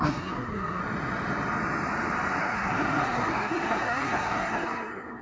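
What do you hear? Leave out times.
Doors of an SMRT C151B train car opening at a station platform: a sharp clack.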